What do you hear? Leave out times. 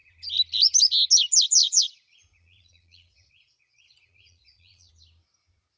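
Caged double-collared seedeaters (coleiros) singing.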